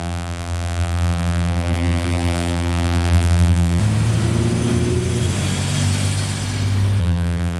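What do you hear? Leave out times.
Road traffic passing through an intersection: car engines and tyre noise.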